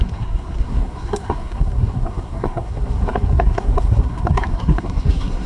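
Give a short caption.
Mountain bike rolling over a rough dirt and loose-stone trail, with quick irregular rattles and clicks from the bike over bumps above a steady low rumble of wind and riding noise on the handlebar-mounted camera.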